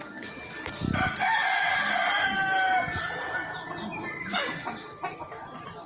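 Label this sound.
rooster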